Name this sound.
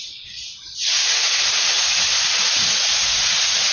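hiss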